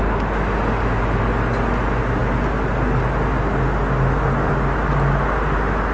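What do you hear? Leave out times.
Steady low mechanical rumble.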